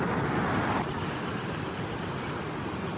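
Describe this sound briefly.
Steady rushing outdoor background noise.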